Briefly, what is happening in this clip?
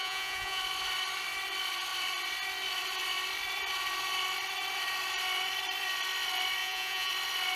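Electric 2,500-pound winch on a garden-tractor forklift, running off the battery with the engine off, letting the forks down.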